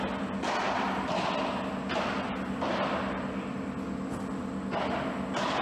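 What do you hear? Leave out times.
Padel rally.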